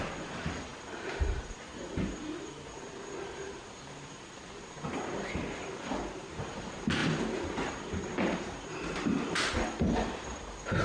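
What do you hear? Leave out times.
Irregular footsteps and soft shuffles on a bare floor, with occasional sharper knocks from handling, as someone walks through an empty house.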